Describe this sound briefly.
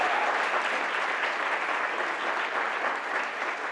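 Audience applauding, a steady even clapping from a seated crowd.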